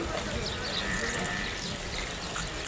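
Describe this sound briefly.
Livestock-market background with distant voices and a flock of Sardi sheep, with some faint bleating.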